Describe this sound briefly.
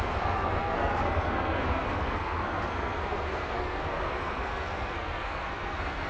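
Airbus A380's four Rolls-Royce Trent 900 turbofans at taxi power as the airliner taxis past.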